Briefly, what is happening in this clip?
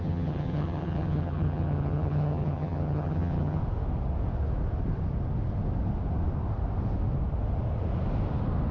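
Wind buffeting an unshielded GoPro microphone on a fast-moving bicycle: a loud, steady rumbling rush that swamps every other sound.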